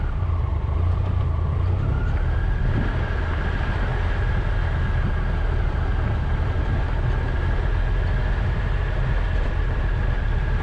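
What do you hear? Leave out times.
Triumph Tiger 1200's three-cylinder engine running steadily at low road speed, with a steady whine above the engine note.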